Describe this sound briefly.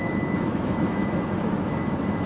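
Car road and engine noise heard from inside the cabin while driving, a steady low rumble.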